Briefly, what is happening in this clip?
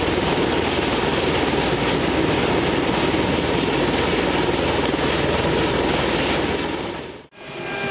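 Airbus H145 helicopter's twin turboshaft engines and turning main rotor running on the ground: a loud, steady rush with a whine.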